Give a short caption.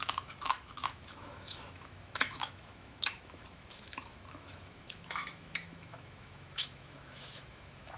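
Close crunching and chewing of a spicy seafood papaya salad with raw water spinach stems and crab.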